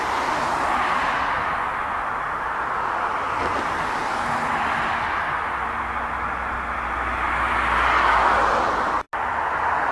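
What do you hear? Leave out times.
ATR 42 twin-turboprop airliner's engines running at power as it rolls along the runway.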